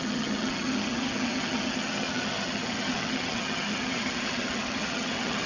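Premier dual-shaft change-can mixer running on test, a steady machine hum. A single sharp click comes just before the end.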